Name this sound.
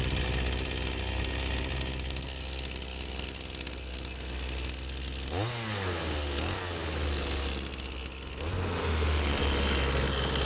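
chainsaw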